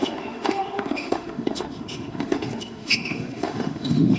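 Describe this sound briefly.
Tennis rally on a hard court.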